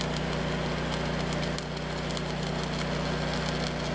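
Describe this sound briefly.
Stick (arc) welding: the arc crackles and sputters steadily as a rod electrode runs along a seam in a metal frame, over a steady low hum.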